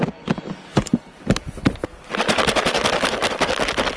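Snap-on lid of a plastic yogurt tub pressed shut in several sharp clicks, then the closed tub shaken hard from about two seconds in, the food inside rattling and slapping in a fast continuous rattle.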